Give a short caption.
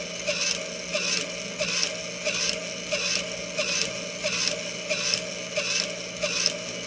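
Small TT gear motor driving a 3D-printed cam against a flexible PLA tab.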